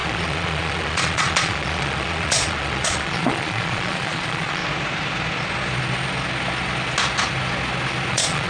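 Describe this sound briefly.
Hammer striking a punch held in pliers against the rivets of a truck clutch disc: sharp metal taps, irregularly spaced, a dozen or so, some in quick pairs. Under them runs a steady low hum.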